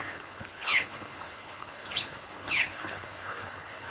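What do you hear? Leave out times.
Birds chirping.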